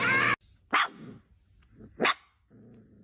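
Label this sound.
puppy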